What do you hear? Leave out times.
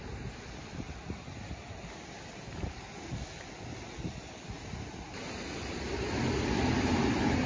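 Outdoor street noise with wind buffeting the microphone in low thumps.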